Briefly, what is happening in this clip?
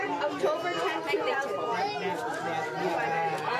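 Several people talking over one another in lively chatter, children's voices among them.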